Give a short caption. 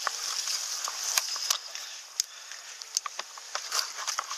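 Tall grass and leafy weeds rustling and brushing against a person moving through them, with scattered light clicks and knocks from handling an airsoft gun.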